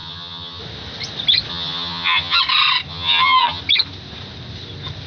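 A rooster crowing once, about two seconds in, in several parts that fall away at the end, with a few short high bird chirps before and after it.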